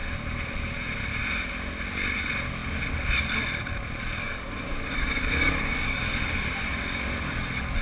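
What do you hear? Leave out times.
Dirt bike engine running steadily at trail-riding speed, with wind rushing over the mounted camera's microphone.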